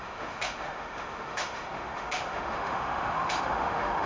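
Rain: single drops tapping a hard surface four times, roughly a second apart, over a hiss of rainfall that swells in the second half.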